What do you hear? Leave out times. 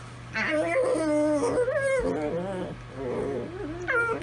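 Two Italian Greyhounds singing to each other: wavering, whining howls that rise and fall in pitch. They come in three bouts.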